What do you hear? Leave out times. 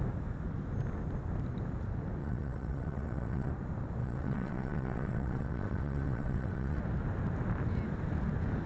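Wind and road rumble on a moving bicycle's camera.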